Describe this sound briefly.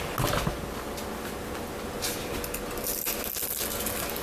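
Metal fork clinking and scraping on a china plate while cutting into a baked tortilla wrap.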